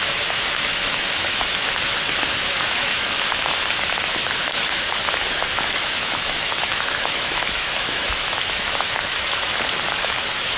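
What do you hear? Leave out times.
Steady rain falling, an even hiss with many small separate ticks of drops landing close by.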